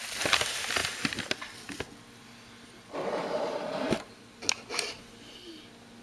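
Gerbils scrabbling in shredded-paper bedding: crackly rustling for about two seconds, a denser rustle around the middle, then a few sharp clicks.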